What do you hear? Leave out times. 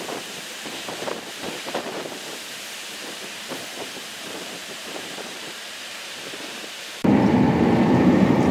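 CLAAS Lexion 760TT combine harvesting wheat.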